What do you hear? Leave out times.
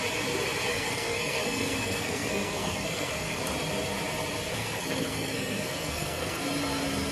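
Steady hiss of steam from West Country class steam locomotive 34092 City of Wells standing at the platform during coupling.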